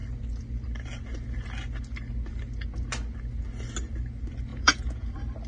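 Metal fork scraping and clinking on a ceramic plate while twirling spaghetti, with two sharper clinks, one near the end.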